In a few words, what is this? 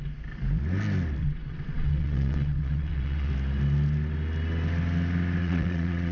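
race car engine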